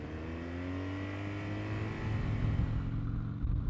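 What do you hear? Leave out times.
Motorcycle engine on the move.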